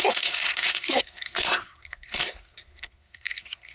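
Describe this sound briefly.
Toy cars being grabbed, moved and knocked together on a carpet.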